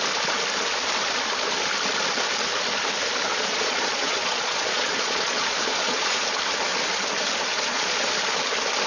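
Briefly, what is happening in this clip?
Birds chirping in short high calls over a faint, steady insect drone.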